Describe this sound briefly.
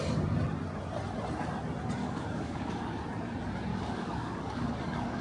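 Steady low rumble of busy street ambience.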